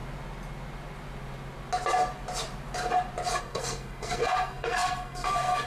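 Spoon scraping and knocking against a bowl in a quick run of about ten strokes, starting about two seconds in, the bowl ringing with each knock.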